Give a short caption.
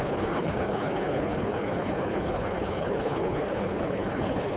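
Railroad cars rolling past on the rails: a steady, even noise of wheels on track, with no horn and no let-up.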